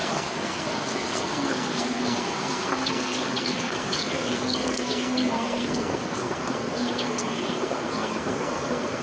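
Stream flowing steadily, a constant rush of water, with short high chirps of small birds through the middle and a faint low hum that comes and goes.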